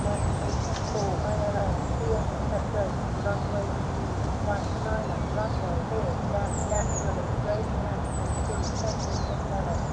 Vilnius, Lithuania, listening to radioscanner
took radioscanner with myself. standing amongst the trees and listening to Vilnius airport information service.
Vilniaus miesto savivaldybė, Vilniaus apskritis, Lietuva, 21 February, 13:00